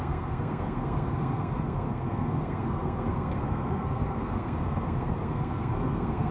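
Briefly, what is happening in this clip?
Car driving on a tarmac road, heard from inside the cabin: a steady rumble of engine and tyre noise.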